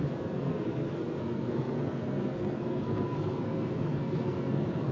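Steady engine and tyre noise of a car driving slowly, heard from inside the cabin.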